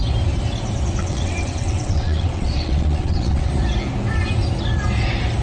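Low rumble of wind buffeting the microphone, with small birds chirping now and then in the background.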